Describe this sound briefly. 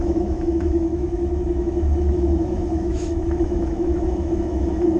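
Fat bike tyres rolling over gravel and paved lanes with a steady hum, over a constant low rumble.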